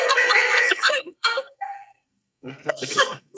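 People talking, with a short pause about halfway through.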